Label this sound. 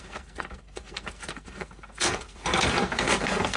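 paper bag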